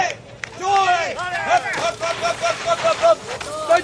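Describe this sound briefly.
A spectator yelling encouragement at riders as they pass, in loud high-pitched shouts.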